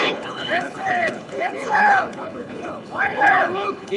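Indistinct, high-pitched voices of children calling out and chattering, with no clear words.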